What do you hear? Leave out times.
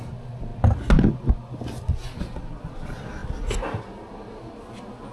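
Irregular soft knocks and bumps in a quiet room.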